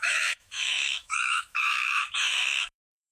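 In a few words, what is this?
heron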